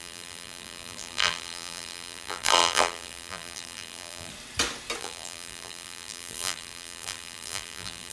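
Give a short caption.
Chef's knife chopping green onion on a plastic cutting board.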